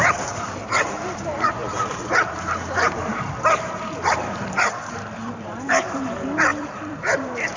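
A dog barking repeatedly at a protection helper, sharp single barks about every two-thirds of a second.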